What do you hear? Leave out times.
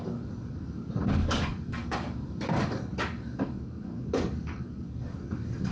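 A handful of sharp knocks and clunks carried through the body of a 1956 VW Beetle.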